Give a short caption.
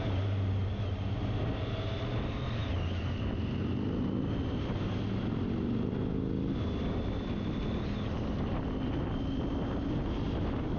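Triumph Tiger motorcycle's three-cylinder engine running in slow traffic, its pitch rising and falling as the throttle is opened and closed. A thin high whine rises and falls along with it.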